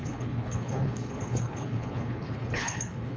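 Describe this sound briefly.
A cat's collar bell and tag giving scattered, faint jingles and clicks as a small hand fingers the collar.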